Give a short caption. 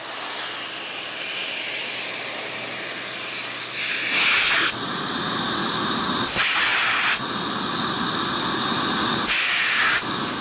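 Shark hand vacuum running continuously.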